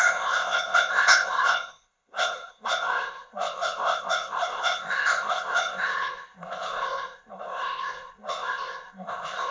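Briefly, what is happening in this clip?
RNT Dirty Bird short-reed goose call blown in fast runs of honks and clucks, imitating geese in the field.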